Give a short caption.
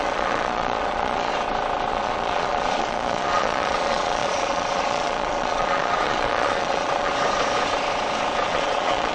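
Belt-driven woodworking machinery running steadily with a hum of several held tones.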